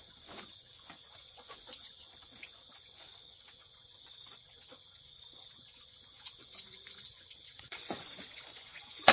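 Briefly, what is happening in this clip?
Steady high-pitched chorus of night insects.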